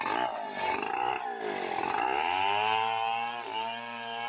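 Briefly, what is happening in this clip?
Stihl 070 two-stroke chainsaw cutting through a large log.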